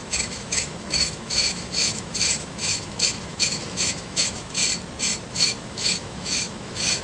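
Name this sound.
knife scraping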